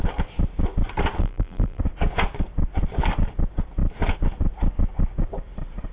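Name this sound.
book pages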